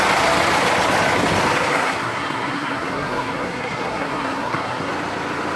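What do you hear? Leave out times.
Caterpillar 428E backhoe loader's diesel engine idling steadily.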